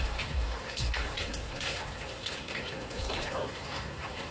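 An egg frying in olive oil with sautéed onions in a pan: a steady sizzle with scattered pops and crackles.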